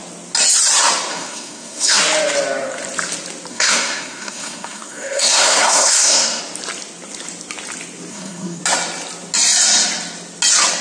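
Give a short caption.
A spatula scraping and stirring chunks of marinated chicken in a heavy iron wok.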